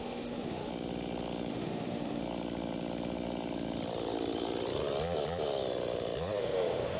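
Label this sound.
chainsaw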